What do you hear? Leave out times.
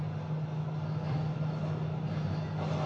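Steady low hum under a rushing noise, a vehicle-like rumble played over the stage show's sound system.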